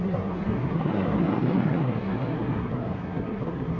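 A rushing wash of noise that swells to its loudest a little under two seconds in and then eases off, like a surging wave.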